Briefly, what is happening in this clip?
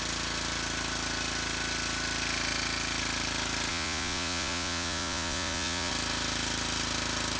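Honda GC160 single-cylinder horizontal-shaft engine running unloaded with its oil drained.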